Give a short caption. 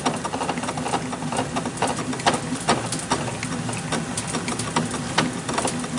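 Hand-operated bat roller working a composite softball bat's barrel between its rollers to break it in.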